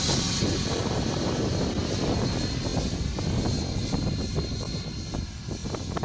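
105mm electric ducted fan of a J-10A model jet in flight, breathing through cheater holes: a steady high whine over a rushing jet-like noise, easing slightly about four and a half to five and a half seconds in and building again near the end. Wind buffets the microphone underneath.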